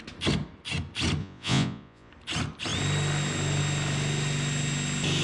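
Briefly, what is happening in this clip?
Milwaukee cordless drill boring into the lock cylinder of a car's locked fuel filler cap: a few short spurts first.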